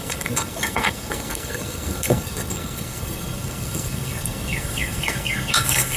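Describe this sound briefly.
Scattered sharp clicks and knocks as a tank and plastic pipe fittings are handled.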